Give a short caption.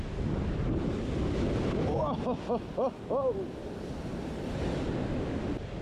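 Surf breaking against a rocky shore, with strong wind buffeting the microphone.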